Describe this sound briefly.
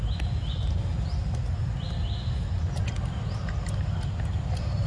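Outdoor ambience.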